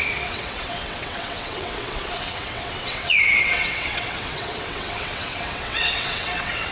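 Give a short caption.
Forest ambience.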